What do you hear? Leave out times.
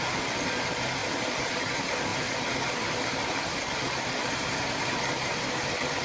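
Vertical milling machine running at 1300 RPM, a 1/4-inch ball end mill cutting a slot in an oiled 303 stainless steel bar: a steady mechanical whir with cutting noise.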